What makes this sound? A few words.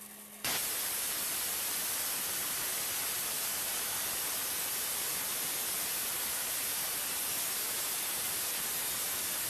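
Tesla coil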